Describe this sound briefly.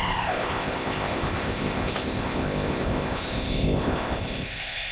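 Zip-line trolley running fast along a steel cable, with a loud steady rush of wind on the microphone.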